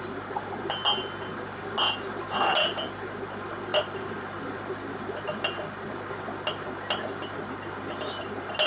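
Irregular light clinks against aquarium glass, each with a short glassy ring, about a dozen of them, the loudest about two and a half seconds in and near the end, over a steady low hum.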